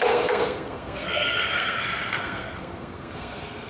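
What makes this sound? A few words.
breathing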